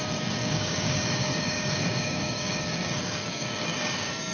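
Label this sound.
ducted fan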